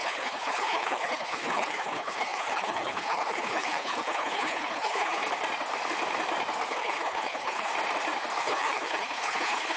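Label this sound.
train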